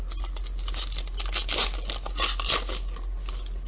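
A foil trading-card pack being torn open and its wrapper crinkled: a run of rustling rips, the sharpest near three seconds in.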